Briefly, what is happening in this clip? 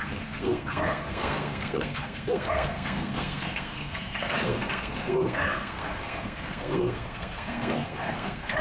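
Pigs grunting.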